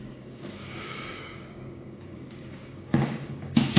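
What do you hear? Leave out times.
A plastic wall charger being pushed into a power-strip socket.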